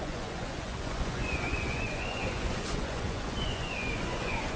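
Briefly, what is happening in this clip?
A steady rushing hiss of open-air noise.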